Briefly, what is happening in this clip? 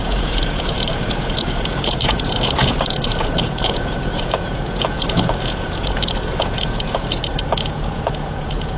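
4x4 driving slowly over a rough gravel track: a low, steady engine drone with frequent rattles and knocks from the bumpy ride.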